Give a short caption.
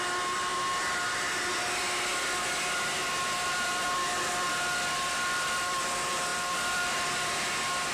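Hoover Encore upright vacuum cleaner, fitted with a new belt, running with a steady motor whine.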